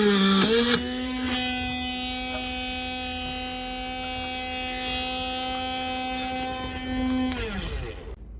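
Tamiya Sport-Tuned DC 380 motor of a small drill press whining as its bit drills thin sheet metal. The pitch sags under load, then about half a second in it picks up to a higher steady whine as the bit runs free. Near the end the motor is switched off and winds down to a stop.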